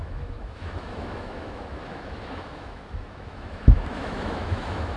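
Small waves breaking and washing up a sandy beach, the surf hiss swelling around a second in and again in the second half, with wind rumbling on the microphone. A single dull thump just before four seconds in.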